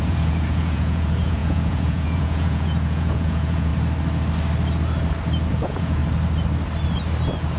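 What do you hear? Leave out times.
Boat's engine running steadily, a low drone, with wind on the microphone; gulls following the boat call now and then, high and faint above it.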